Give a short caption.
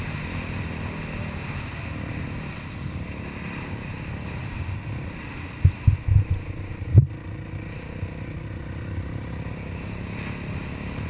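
Yamaha YZ450F single-cylinder four-stroke dirt bike engine running under throttle while riding over rough ground, heard close on board with rattle and wind noise.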